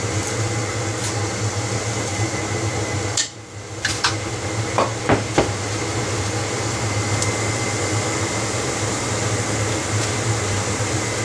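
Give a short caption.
Kitchen work at a stove: a steady low hum runs under scattered clinks and knocks of stainless steel pots, bowls and utensils.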